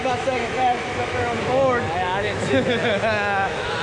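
People's voices talking over a steady background din at an indoor go-kart track.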